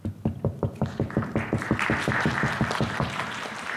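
Audience applauding: a quick, regular run of sharp claps close to the microphone, joined about one and a half seconds in by many hands clapping together. The claps thin out near the end.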